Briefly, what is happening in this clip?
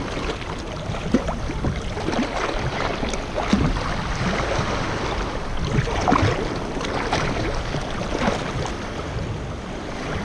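Seawater splashing and sloshing right around a swimmer in fins in shallow sea, with wind rumbling on the microphone.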